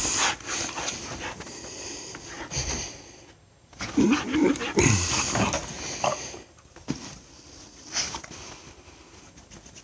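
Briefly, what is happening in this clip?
A young dog playing on a bed: irregular bursts of panting and the rustle of bedding as it moves.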